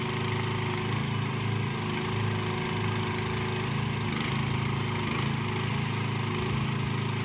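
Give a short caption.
2024 AGT QK18RXS-C mini excavator's 420cc gasoline engine running steadily while the boom, arm and swing are worked, its note shifting slightly up and down.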